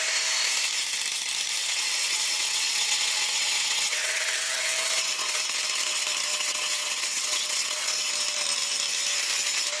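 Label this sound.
angle grinder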